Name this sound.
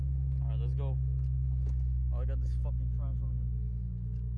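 car engine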